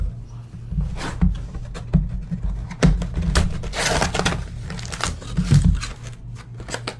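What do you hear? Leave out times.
Hands opening a sealed box of 2013-14 Intrigue basketball cards: plastic wrap crinkling and tearing, and cardboard and packs rustling and sliding out, in irregular bursts with a few sharp clicks, over a low steady hum.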